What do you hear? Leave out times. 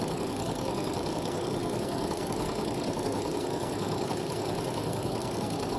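Multi-needle embroidery machine stitching at speed into jacket fabric: a steady, unbroken mechanical chatter of the needle bar and drive.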